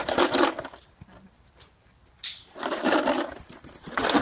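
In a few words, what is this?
metal rattle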